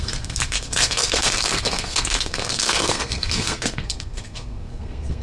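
Foil Pokémon trading-card booster pack wrapper crinkling and tearing as it is ripped open by hand, a dense run of crackles loudest about two and a half seconds in.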